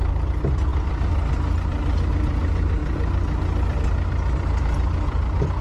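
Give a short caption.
Farm tractor engine running steadily under load, a deep even rumble with a faint steady hum above it.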